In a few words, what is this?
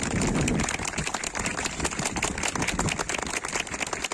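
applause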